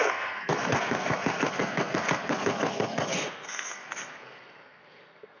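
A burst of automatic rifle fire: about twenty rapid, evenly spaced shots over some two and a half seconds, echoing and dying away. A loud rush of noise comes just before the burst.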